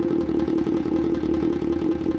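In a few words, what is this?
djembe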